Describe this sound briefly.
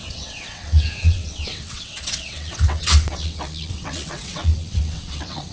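Chickens clucking now and then, with repeated low thumps on the microphone that are louder than the birds.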